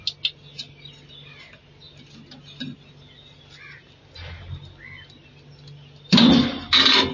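Stainless-steel front panel of a gas fryer being pulled off, with a few small metal clicks, then a loud metallic clatter about six seconds in as the sheet-metal panel comes free and is set down.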